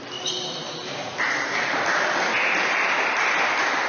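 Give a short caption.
Spectators applauding in a large hall after a point.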